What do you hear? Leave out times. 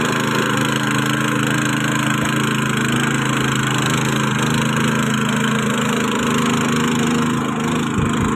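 Walk-behind rotary power tiller: its small petrol engine running steadily under load while the rotary tines churn and crackle through dry soil and stubble.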